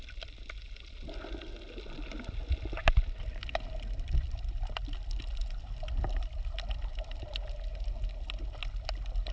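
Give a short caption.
Underwater sound picked up by a submerged camera over a coral reef: a steady, muffled low rumble of moving water with many scattered clicks and crackles.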